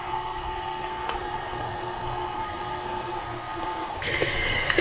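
Electric stand mixer running steadily with its beater in the frosting as cocoa powder is mixed in. Near the end it gets louder and higher-pitched, with a fast rattling clatter, as the mixer speeds up.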